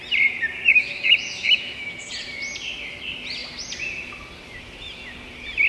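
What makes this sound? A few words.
bird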